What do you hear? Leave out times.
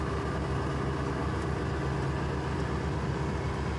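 Rice combine harvester running steadily while harvesting: an even engine drone with a constant hum from the threshing machinery.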